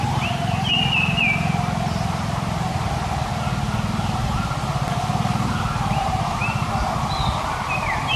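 Outdoor forest ambience: a steady low rumble and a wavering mid-pitched hum, with short high chirps in small clusters about half a second in and again around six and a half to seven and a half seconds in.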